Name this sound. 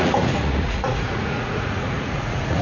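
fish scaling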